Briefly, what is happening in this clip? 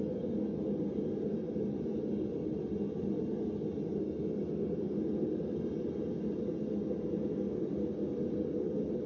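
Gas-fired metal-melting furnace running with its lid off: a steady, loud, low rumble of the burner.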